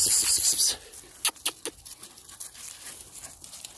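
Dry grass and fallen leaves rustling and crunching: a loud, scratchy burst in the first second, then three sharp clicks around one and a half seconds in, then faint rustling.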